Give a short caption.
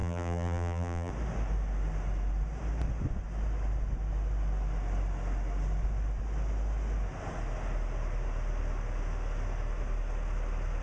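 Wiggins Marina Bull boat forklift running while lifting and placing a boat on its forks, a steady low engine rumble that shifts in level a few times as the lift works.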